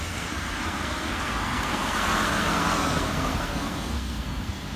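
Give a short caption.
A vehicle passing by.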